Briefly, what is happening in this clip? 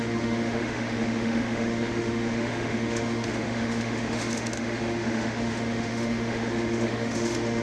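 Steady machine hum, several even tones held over a hiss.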